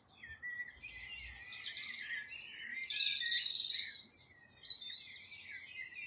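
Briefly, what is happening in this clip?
Songbirds chirping and singing, many high-pitched phrases overlapping in a continuous chorus.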